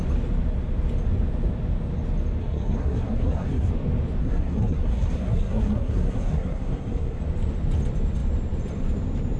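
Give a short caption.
Cabin noise aboard a 2013 New Flyer XDE40 diesel-electric hybrid city bus (Cummins ISB6.7 diesel, BAE Systems HybriDrive) under way: a loud, steady low rumble of drivetrain and road noise, with a thin steady whine over it for much of the time.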